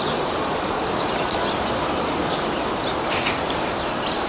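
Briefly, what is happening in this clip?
Outdoor city ambience: a steady background hum with small birds chirping faintly here and there.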